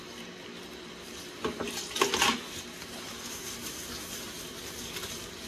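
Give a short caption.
Handling noise from a cloth rag being rubbed over an oil filter and its fittings.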